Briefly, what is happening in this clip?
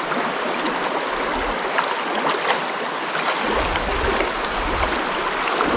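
Fast river water running steadily over stones and logs in a shallow riffle.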